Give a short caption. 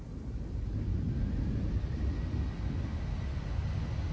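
Twin-engine jet airliner's engines spooling up to takeoff power as it begins its takeoff roll away from the listener.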